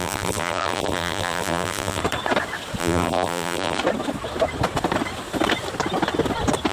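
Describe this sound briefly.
Irregular sharp knocks and clatters of hand work on lintel shuttering: wooden props, planks and bricks being handled and struck.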